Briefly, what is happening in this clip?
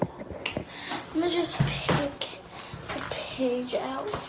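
A high voice humming a tune without words, in held notes that step up and down. A few sharp clicks and taps run through it.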